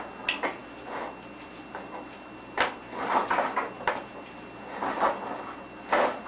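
Irregular knocks, clicks and scraping as a chimney inspection camera and its cable are lowered down a masonry furnace flue, bumping and rubbing along the way.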